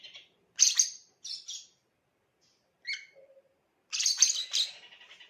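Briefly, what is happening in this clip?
Small pet parrots chirping in quick, high-pitched bursts.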